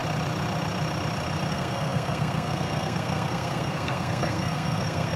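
JCB backhoe loader's diesel engine idling steadily, with no revving.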